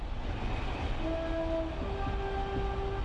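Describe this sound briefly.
Train's two-tone horn.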